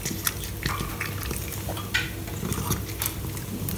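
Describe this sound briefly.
A cat chewing and biting at a slice of bread at close range: quiet, irregular crunching and clicking, over a low steady hum.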